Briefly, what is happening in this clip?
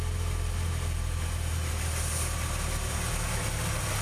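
Steady low rumble with no break in level.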